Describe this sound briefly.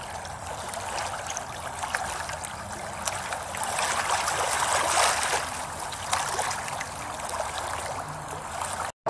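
Rushing water of large waterfalls, a steady roar of spray and falling water in several recorded clips joined by sudden cuts.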